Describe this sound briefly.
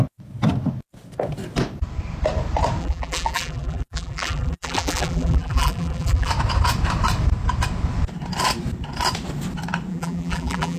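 Hands handling glass jars and clear plastic storage containers on a counter: screw caps twisting and lids clicking on and off, and containers being set down, in an irregular run of clicks, taps and knocks.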